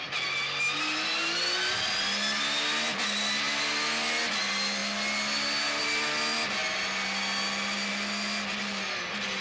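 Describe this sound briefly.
Porsche 911 GT3 R racing car's flat-six engine, heard from inside the car, accelerating hard through the gears. Its pitch climbs and drops sharply at each upshift.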